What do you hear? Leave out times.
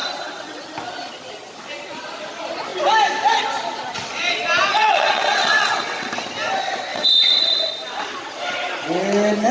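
Courtside voices shouting and calling during a basketball game, with a basketball dribbled on the hard court.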